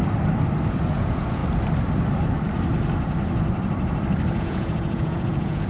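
Jet airliner engines across the airfield, a steady low rumble, mixed with wind on the microphone.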